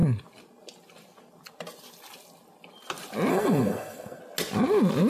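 A person humming "mmm" in enjoyment while tasting a spoonful of spinach stew: a short falling hum near the start, then one longer rising-and-falling hum and, after a sharp click, two more in quick succession near the end.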